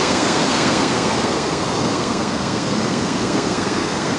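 Ocean surf breaking and washing up onto a sandy beach: a steady rush of waves.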